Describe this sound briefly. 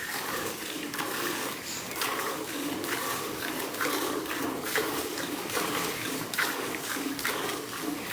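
Hand-milking a cow: jets of milk squirting into a part-filled steel pail in a quick, regular rhythm of spurts, one per squeeze of the teats.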